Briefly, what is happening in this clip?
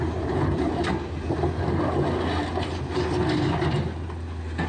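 Komatsu PC200 hydraulic excavator's diesel engine running steadily under load as the machine digs and swings, with scattered sharp knocks and clanks from the work.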